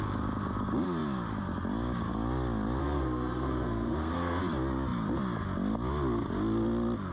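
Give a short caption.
Dirt bike engine being ridden on a trail, its pitch climbing and falling over and over as the throttle is opened and closed.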